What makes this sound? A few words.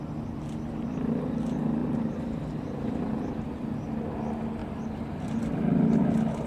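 police car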